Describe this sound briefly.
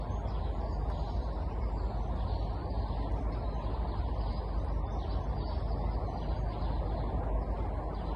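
Birds chirping again and again over a steady low outdoor rumble.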